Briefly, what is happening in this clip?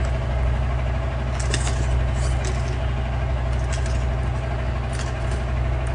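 Pruning shears worked on a green leafy stem.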